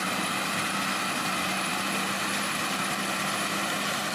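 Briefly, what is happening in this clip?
Tractor engine and New Holland large square baler running together in a steady mechanical drone with a thin high whine over it, while the baler compresses straw and pushes a bale out onto its rear chute.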